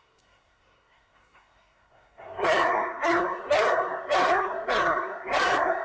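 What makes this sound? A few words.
dog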